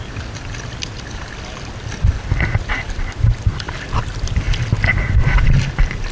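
Wind rumbling on the microphone over water lapping at a rock ledge; from about two seconds in, a run of knocks and bumps joins it.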